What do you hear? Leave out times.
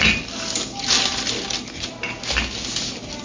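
Parchment paper crinkling and rustling as a wooden rolling pin rolls chapati dough between the sheets and a hand smooths the paper. A couple of knocks stand out.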